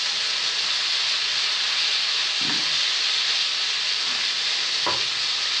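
Food frying in a pan: a steady, even sizzle, with a faint knock near the end.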